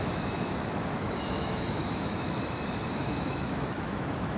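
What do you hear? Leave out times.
Amtrak Capitol Corridor passenger train approaching with a steady rumble.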